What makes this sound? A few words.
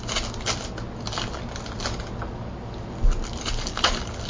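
card pack wrapper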